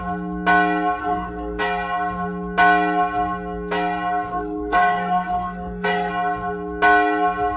Rte de Roubaix, Lecelles, France - Lecelles - église
Lecelles (Nord)
église - Volée automatisée - Cloche aigüe